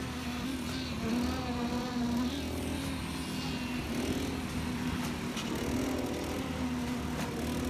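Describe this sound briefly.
Small petrol-engine concrete vibrator running steadily as its poker works freshly poured slab concrete, a hum whose pitch wavers slightly.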